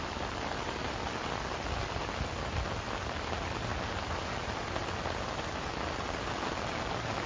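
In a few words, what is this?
rain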